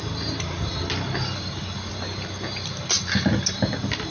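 Crickets trilling in a steady high-pitched drone, with a few sharp clicks of eating on a metal plate a little after three seconds in.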